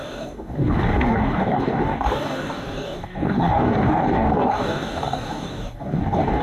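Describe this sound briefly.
A diver breathing underwater.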